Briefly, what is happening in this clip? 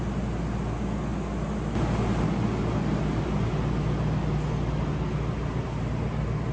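Steady electrical hum of a stationary Chiba Urban Monorail suspended monorail car, doors open at the platform, with its onboard equipment running.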